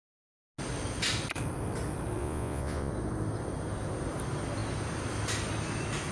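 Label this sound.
outdoor ambience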